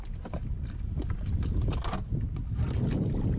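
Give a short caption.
Wind buffeting the microphone, with water sloshing against a plastic fishing kayak's hull. Scattered small clicks and knocks of fishing gear being handled.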